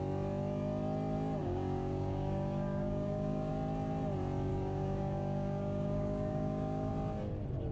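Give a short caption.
Car engine idling.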